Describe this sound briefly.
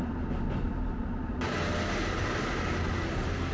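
Diesel railcar heard from inside the carriage, its engine note rising as the train pulls away and gathers speed.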